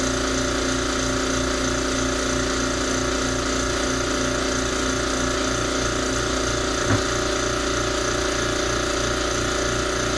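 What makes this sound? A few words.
air blower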